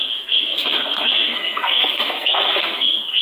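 A chorus of short, high chirping calls from night animals, repeating about two or three times a second, over the rustle of feet and bodies pushing through undergrowth.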